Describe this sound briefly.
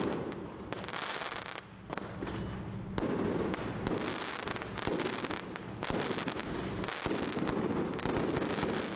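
Many sharp bangs and pops in quick, irregular succession throughout.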